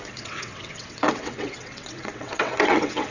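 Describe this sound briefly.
Aquarium water splashing and dripping in irregular bursts as a fish net and a small plastic cup are handled at the open top of the tank.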